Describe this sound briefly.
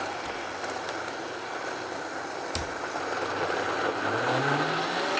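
Vitamix A3500 blender running its smoothie preset on a thick green smoothie with frozen mango.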